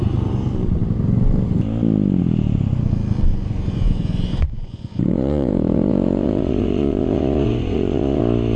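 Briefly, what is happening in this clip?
Kawasaki KLX/D-Tracker's single-cylinder four-stroke engine running hard through a circle wheelie.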